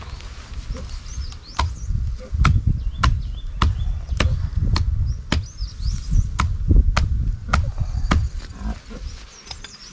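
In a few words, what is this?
chopping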